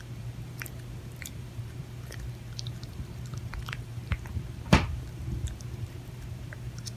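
A Chihuahua gnawing and licking a stick-shaped dog chew, making faint, scattered wet clicks and small crunches, with one sharper crack about four and a half seconds in.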